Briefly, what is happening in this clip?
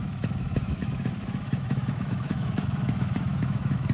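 Yamaha RX two-stroke single-cylinder motorcycle engine running steadily at idle. Later, with the rider aboard, the engine pulls away.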